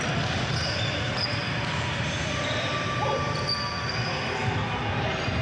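Basketball game sounds: a ball bouncing on the court, sneakers squeaking in short high chirps, and players' voices.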